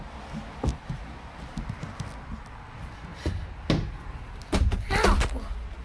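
Hollow knocks and thumps of a person clambering through a plastic playground climbing structure: a sharp knock at the start, single knocks about a second in and just before four seconds, then a longer scuffling cluster of bumps about five seconds in.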